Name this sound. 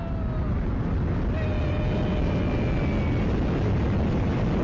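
wind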